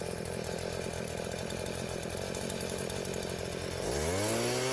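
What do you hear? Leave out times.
Earthquake MC43 mini cultivator's 43cc two-stroke engine running steadily at idle on its new fuel lines.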